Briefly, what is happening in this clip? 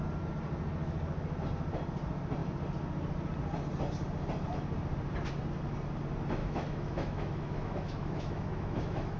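Diesel railcar running, heard from inside the passenger cabin: a steady low engine drone under wheel-and-rail noise, with the wheels clicking over rail joints.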